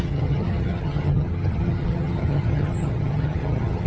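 Loud, steady low rumble of a moving bus heard from inside the passenger cabin: engine and road noise.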